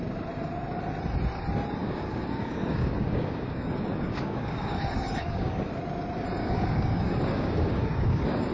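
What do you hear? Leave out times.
Kart engine running at racing speed.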